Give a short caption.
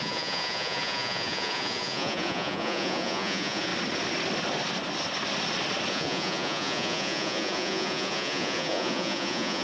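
Mil Mi-26 heavy-lift helicopter's turbines and rotor running loud and steady as it lifts off close by.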